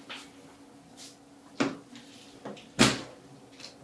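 Doors of a Lablink laboratory incubator being opened: two sharp latch-and-door clacks about a second apart, the second the loudest, with lighter clicks around them, over a steady low hum.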